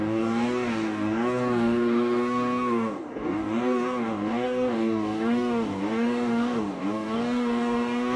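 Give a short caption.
RC model Corvus Racer 540 aerobatic plane, its motor and propeller running hard and rising and falling in pitch over and over, with quick swooping dips.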